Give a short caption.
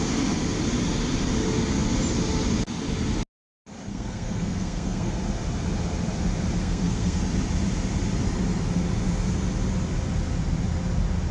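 Twin-engine jet airliners taxiing with their engines at low power: a steady jet rumble and hiss with a faint even whine, broken by three brief drop-outs to silence.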